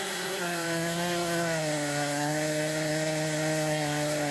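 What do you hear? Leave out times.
Two-stroke chainsaw running at high revs while cutting into the trunk of a standing tree being felled. Its pitch dips a couple of times as it bogs in the cut.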